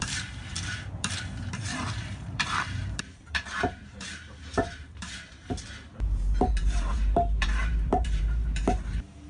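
Luwak coffee beans being stirred with a wooden spatula in a roasting pan over a wood fire: scraping and a run of sharp clicks as the spatula and beans knock against the pan. A low rumble sits under the second half and stops just before the end.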